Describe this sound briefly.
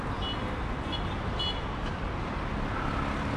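Steady roar of busy city road traffic, cars passing on a multi-lane road.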